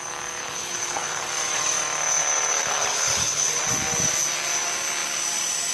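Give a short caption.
Electric radio-controlled aircraft flying by.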